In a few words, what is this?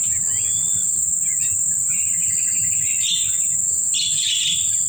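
insects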